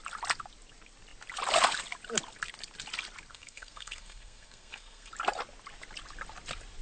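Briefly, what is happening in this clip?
Hands splashing and sloshing in shallow muddy water while groping for fish in the mud, in irregular short splashes.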